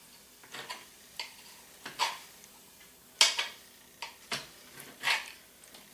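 Kitchen knife clicking and scraping against the cutting board as it trims the edge of rolled pie dough: a string of short, irregular clicks.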